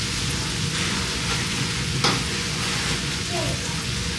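Bacon sizzling steadily on a hot electric griddle, with one sharp click a little over two seconds in.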